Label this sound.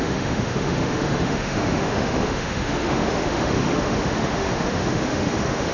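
model airplane motor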